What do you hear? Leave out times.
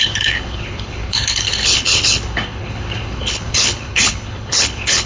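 Aerosol can of Rust-Oleum High Heat ceramic coating spraying in many short hissing bursts, one quick squirt after another with a few longer ones, putting coats of paint on a brake caliper bracket.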